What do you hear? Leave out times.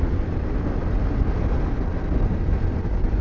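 A moving scooter heard from the rider's seat: a steady, loud rumble of wind buffeting the microphone over the engine and road noise.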